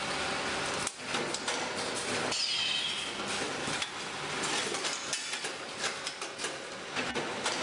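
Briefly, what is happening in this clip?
Automatic rotary vacuum packing machine for rice running: a steady mechanical clatter of clicks and clanks from its turntable and pneumatic grippers.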